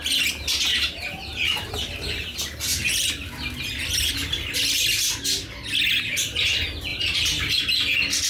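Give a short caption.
Budgerigars chattering in rapid, high-pitched squawks and chirps that come in spells.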